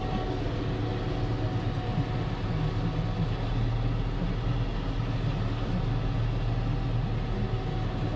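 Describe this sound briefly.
Steady drone of heavy diesel machinery heard from inside a tractor cab: the tractor's Perkins diesel engine and a Claas Jaguar forage harvester running close ahead as it chops standing maize.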